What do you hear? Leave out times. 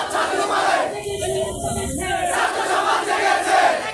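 A large crowd of protesting students chanting slogans together.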